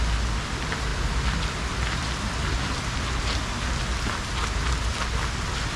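Steady rain-like pattering: an even hiss dotted with many small drop ticks, over a low continuous rumble.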